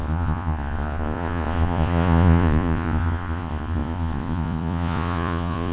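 A car passing by on the road. Its tyre and engine noise swells to a peak about two seconds in and then fades away.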